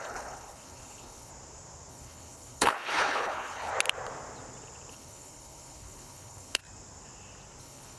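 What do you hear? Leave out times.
North American Arms 22S mini revolver firing .22 Short rounds.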